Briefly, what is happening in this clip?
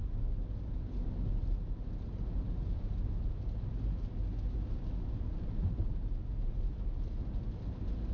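Car driving on a rain-soaked road, heard from inside the cabin: a steady low rumble of tyres on the wet road and the running engine.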